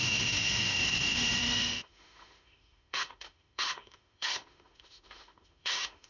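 Belt grinder running with a steady high whine as a knife edge is sharpened on the slack belt, ending abruptly about one and a half seconds in. Then a freshly sharpened knife slices through a sheet of paper in several short, crisp cuts.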